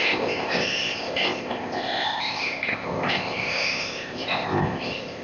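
Piglets squealing, many short high-pitched calls overlapping.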